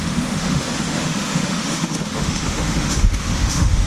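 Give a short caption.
Steady rain hiss with wind buffeting the microphone.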